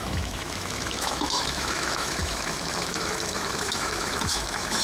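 Duck and vegetables stewing in an aluminium kazan, sizzling and bubbling with a fine, steady crackle. Near the end a metal slotted spoon scrapes and stirs through the food.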